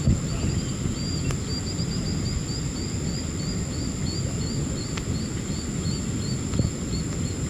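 Riverside wildlife ambience: a long run of short, high chirps, about three a second, from an unseen small animal, over a steady low rumble and a steady high whine. A few soft knocks, one just after the start and two near the end.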